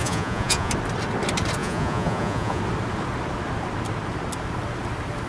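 Short metallic clicks from a coin payphone as coins are fed into the slot and its keypad buttons are pressed, over a steady low outdoor hum.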